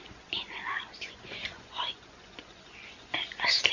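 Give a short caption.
A girl whispering to the camera in short, breathy phrases, with no voiced tone.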